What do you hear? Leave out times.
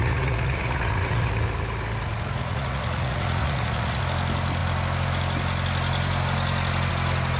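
Single-engine light aircraft piston engines and propellers idling as they taxi past. First a Stinson 108 Voyager goes by close, its tone shifting in sweeping arcs as it passes. Later a Christen A-1 Husky's engine takes over.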